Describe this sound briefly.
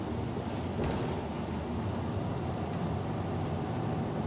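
Inside a 2012 Gillig Low Floor transit bus moving at highway speed: a steady drone of engine and drivetrain mixed with road and tyre noise.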